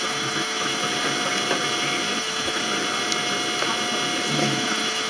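Steady room hum and hiss, with no distinct events.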